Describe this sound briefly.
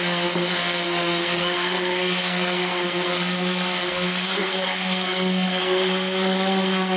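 Electric oscillating sander running steadily with an even, unbroken hum as its pad sands a fiberglass bondo patch on a boat hull.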